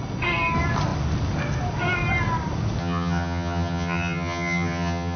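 A cat meowing repeatedly: three short calls about two seconds apart.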